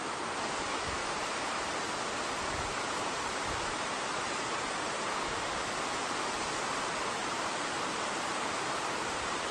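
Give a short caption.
Waterfalls cascading down a steep rock face: a steady, even rush of falling water.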